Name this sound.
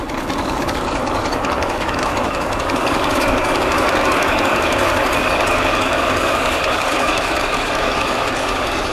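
miniature steam train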